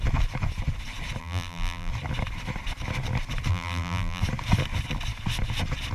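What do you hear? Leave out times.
Plastic kayak hull dragged over grass and dirt.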